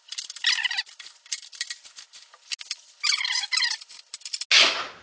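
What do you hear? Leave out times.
Ratcheting wrench clicking rapidly as a bolt is run up tight, mixed with short, high, wavering squeaks.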